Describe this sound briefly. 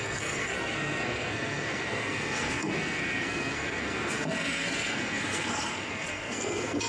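CNC copper tube spinning and flow-forming machine running, a steady mechanical hum with several high whining tones.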